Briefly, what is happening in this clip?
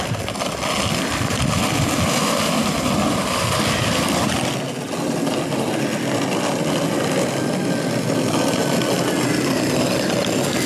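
Small cruiser skateboard's wheels rolling on asphalt: a steady rolling noise.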